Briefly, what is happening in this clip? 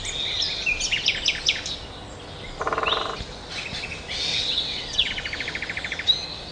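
Great spotted woodpecker drumming on a dead tree trunk.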